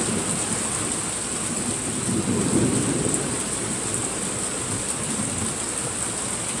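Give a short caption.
Steady rain falling during a thunderstorm.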